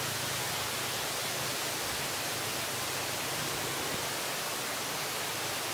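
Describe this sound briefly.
A steady, even hiss of noise with no distinct events in it.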